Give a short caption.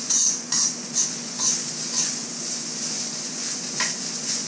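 Metal spoon scraping and clinking irregularly against a metal wok while stirring rice being fried into sinangag, over a steady sizzle and a steady low hum.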